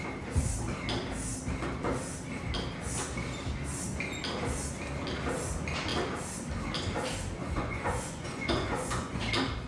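Hand-worked floor air pump driven in a quick run of strokes, roughly two a second, each stroke a short hiss of air, building pressure inside a plastic bottle.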